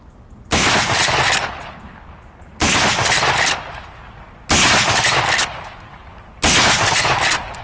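Five heavy shots from a short-barrelled Ruger Marlin 1895 lever-action rifle in .45-70, fired about two seconds apart. Each shot rings on loudly for close to a second before dying away.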